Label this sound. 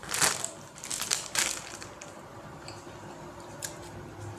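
plastic bag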